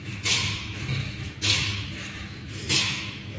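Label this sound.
background noise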